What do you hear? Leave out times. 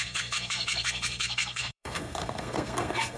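Rapid, even scratchy strokes of a toothbrush's bristles scrubbing a cockatiel's beak.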